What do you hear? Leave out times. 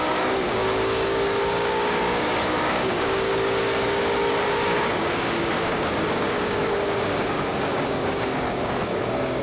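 Onboard sound of a Suzuki SV650's 90° V-twin engine lapping a race track.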